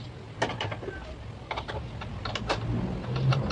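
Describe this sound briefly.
Metal hand tools and bolts clicking, tapping and clinking at irregular intervals as the strut bar's mounting bolts are fitted and tightened.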